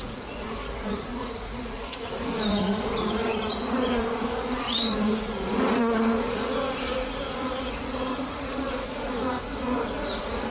Soundscapes > Nature
ANMLInsc Bees Close GILLE HOFEFELD Oktava MK4012 BFormat 5.23 16-48-24
ambience, 3D, spatial, ambisonics